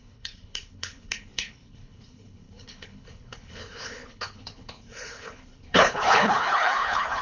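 Freshwater snails in sinigang broth being eaten by hand: a quick run of sharp clicks about half a second in, then a loud, long slurp near the end as snail meat is sucked from the shell.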